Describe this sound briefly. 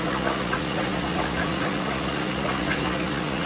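Aquarium filtration running: water trickling and bubbling with a steady low hum from the pump.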